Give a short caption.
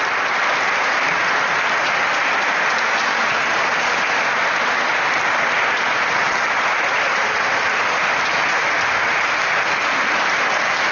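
An audience applauding steadily and at length.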